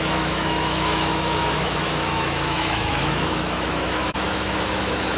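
Wood-Mizer band sawmill running, its engine and drive making a steady, unbroken machine noise.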